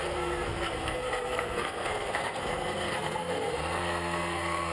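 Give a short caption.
Small moped engine running under way, its pitch climbing as it accelerates and dropping back several times as the throttle is eased and opened again.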